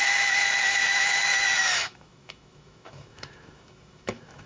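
Small electric screwdriver running with a steady whine as it drives the side screw that holds a kingpin in an aluminium RC axle carrier. It cuts off abruptly about two seconds in, followed by a few faint clicks.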